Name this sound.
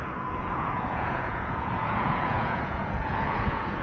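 ambient noise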